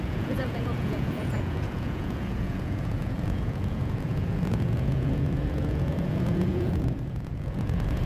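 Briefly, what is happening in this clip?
Steady engine and road rumble inside a moving Tempo Traveller minibus in city traffic. Vehicle horns sound several times.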